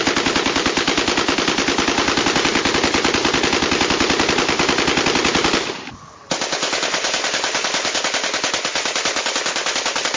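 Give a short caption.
A Browning M1917 water-cooled machine gun firing long bursts of automatic fire.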